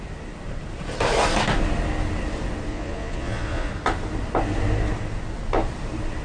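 Pleated window shade pushed up, giving a short loud rustle of folding fabric, then three sharp clicks as the shade's string and its fittings are handled.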